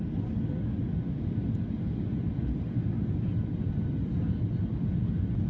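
Inside the cabin of a Boeing 737-800 descending on approach: the steady low roar of its CFM56-7B engines and the air rushing past.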